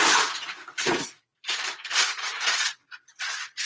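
A sheet of paper rustling and crinkling as it is handled, in a loud burst in the first second and then several shorter rustles.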